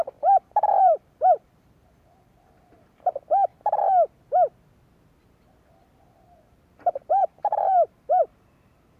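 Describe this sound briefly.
Spotted dove cooing.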